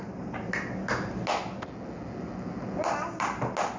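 Hands clapping: a few separate claps, then a quick run of four or five claps about three seconds in.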